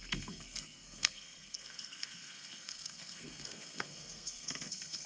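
Light clicks and small knocks of fishing tackle being handled in a boat, with one sharper click about a second in, over faint high chirping.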